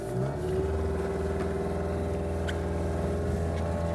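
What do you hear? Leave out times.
Small Yamaha outboard motor on an inflatable dinghy running under way.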